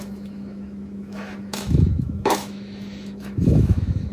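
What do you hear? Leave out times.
Loose small laptop screws clicking and clinking in a plastic parts bin as they are picked through by hand, in scattered single clicks with a couple of duller knocks.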